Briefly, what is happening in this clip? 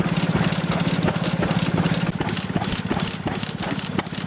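Old Japanese single-cylinder stationary farm engines (hatsudōki) of the late 1930s to early 1940s running, with a steady rhythmic beat of firing strokes and valve-gear clatter.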